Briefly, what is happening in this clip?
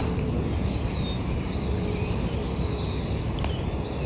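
Outdoor ambience: a steady low rumble, with scattered brief chirps and calls of small birds.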